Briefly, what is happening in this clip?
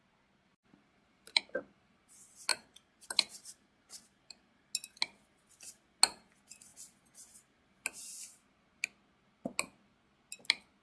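Metal spoon and fork clinking and scraping against a glass mixing bowl while mashed potato is stirred.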